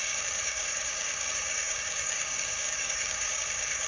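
N scale XL Systems sound decoder playing a diesel locomotive prime mover at idle through its tiny onboard speaker: a steady, thin, tinny engine sound with no low end. CV123 has been switched to the alternate prime mover, which sounds like a GE engine.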